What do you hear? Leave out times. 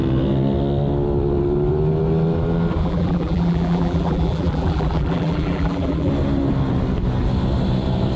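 Onboard sound of a racing pit bike's single-cylinder four-stroke engine at race pace. The revs climb and drop again and again as the rider works the throttle and gears through the corners.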